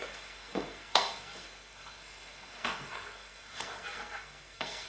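Wooden spatula scraping and knocking against a wok as cooked rice is stirred in, about six short irregular strokes.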